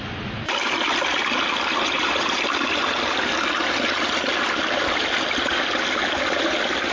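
Shallow rocky mountain stream trickling over stones. It starts suddenly about half a second in and cuts off suddenly near the end.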